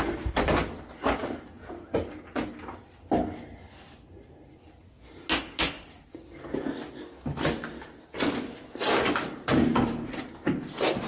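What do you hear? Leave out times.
Footsteps walking on a hard floor inside a bare cinder-block room.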